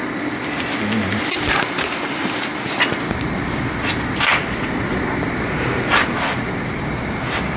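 Low background hiss with a few scattered sharp clicks and taps, the loudest about four seconds in.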